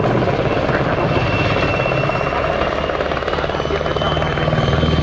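PZL-Świdnik W-3A Sokół helicopter in display flight: fast, even rotor chop with a steady high turbine whine from its twin turboshaft engines, dipping briefly and swelling again near the end.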